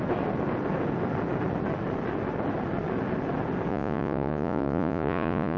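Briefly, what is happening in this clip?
Steelworks din as glowing hot steel is worked in a rolling mill: a steady, dense mechanical noise with no distinct beats, on an old film soundtrack.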